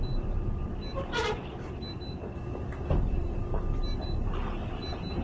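Low, steady rumble of a boat's engine idling, with a short squeal about one and a half seconds in and a knock about three seconds in.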